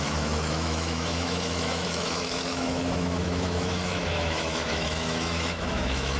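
Off-road 4x4 vehicle engine running steadily at a mud race, with a dense noisy wash over it.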